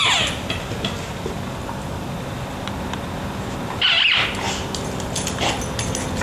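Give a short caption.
Squeaky dog toy squealing in quick, high-pitched bursts as an English Bull Terrier chews and mouths it, with pauses between bouts of chewing.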